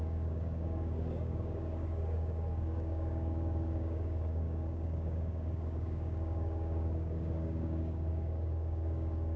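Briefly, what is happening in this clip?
Cessna 172M Skyhawk's Lycoming O-320 four-cylinder engine and McCauley fixed-pitch propeller running steadily in flight, a loud, even low drone heard from inside the cabin.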